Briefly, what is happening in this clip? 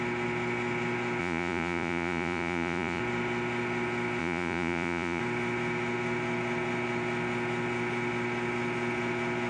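Steady electrical hum with several constant tones from an R1234yf A/C service machine as its refrigerant gas analyser starts up.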